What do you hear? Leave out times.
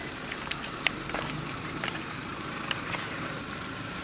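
Thick mutton curry simmering in an aluminium pot as it is stirred with a plastic spatula: a steady hiss with scattered soft clicks and scrapes.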